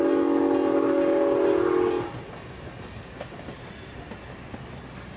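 Locomotive whistle blowing one long chord of several tones, cutting off about one and a half seconds in. Fainter train noise follows.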